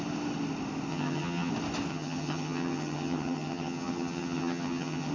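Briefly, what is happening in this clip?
JCB backhoe loader's diesel engine running at steady revs as the backhoe arm works, with a few faint knocks.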